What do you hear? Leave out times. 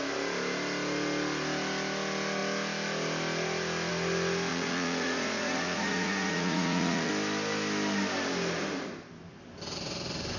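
Whipple-supercharged 7.3-litre Ford Godzilla V8 running on an engine dyno, pulled through a full-load RPM sweep.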